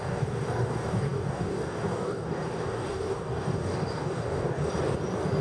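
Steady, loud rumble of road traffic going by.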